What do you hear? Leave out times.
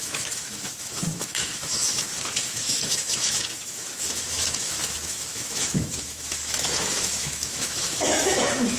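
Congregation turning Bible pages: irregular paper rustling and flipping.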